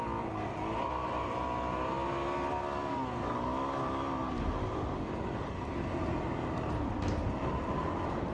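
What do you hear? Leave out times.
Suzuki DR-Z400 single-cylinder four-stroke engine running under way.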